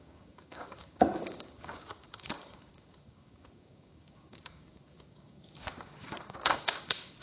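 Scattered light knocks and brief rustles as a person gets up and moves about a small room; the loudest come about a second in and again near the end.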